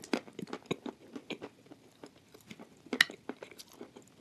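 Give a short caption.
Close-miked crunching and chewing of lumps of edible chalk coated in chalk paste: irregular sharp crackles as the chalk breaks between the teeth, with wet mouth sounds between them.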